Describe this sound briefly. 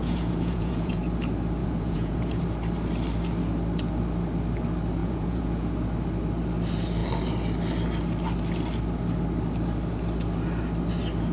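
A fork scraping and stirring noodles in a Cup Noodles cup.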